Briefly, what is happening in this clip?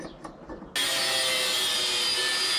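Angle grinder cutting a steel exhaust pipe.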